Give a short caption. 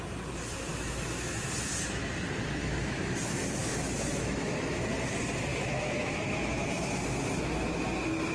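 M8 electric multiple-unit commuter train pulling out of the platform: a continuous rumble of the passing cars with a rising whine from the traction motors as it picks up speed.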